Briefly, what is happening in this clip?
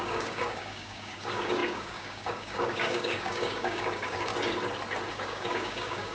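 Bath tap running, filling the bath with a steady stream of water.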